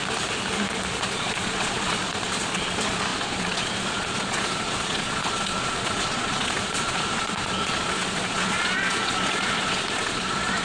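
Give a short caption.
Forest ambience: an even hiss scattered with faint ticks, under a faint low hum.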